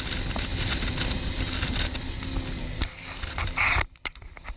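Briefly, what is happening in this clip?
Performance powerboat running at speed: a steady engine rumble mixed with rushing wind and water.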